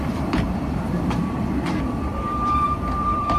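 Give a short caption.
Narrow-gauge passenger carriages rolling slowly past.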